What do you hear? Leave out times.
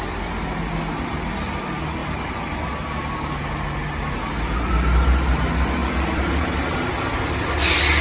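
A GWR Class 166 Networker Turbo diesel multiple unit pulls into the platform: a low diesel engine rumble that grows louder as it nears, with a faint rising whine.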